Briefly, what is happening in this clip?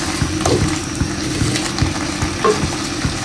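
Wooden spoon stirring a thick curry in a clay pot, with soft scraping and a few light knocks against the pot, over a low steady hiss.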